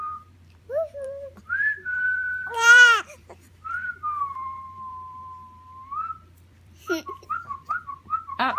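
A person whistling short gliding notes and one long held note of about two seconds. A brief high-pitched vocal squeal about two and a half seconds in is the loudest sound.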